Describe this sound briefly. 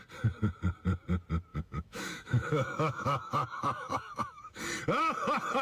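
Laughter.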